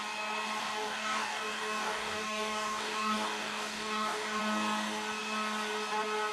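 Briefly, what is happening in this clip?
Corded electric palm sander running steadily while sanding a wooden canvas frame: a constant, even-pitched motor whine over the scratch of the pad on the wood.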